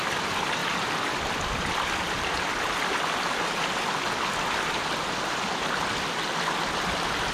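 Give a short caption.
Tanew river rushing steadily over shallow rapids and low cascades.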